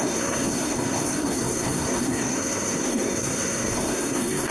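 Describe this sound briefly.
Wooden spoon stirring thickening milk in an aluminium karahi, with a few sharp knocks of the spoon against the pan.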